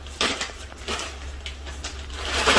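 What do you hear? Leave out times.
Cardboard and plastic packaging being handled: light rustling and scattered small clicks and knocks.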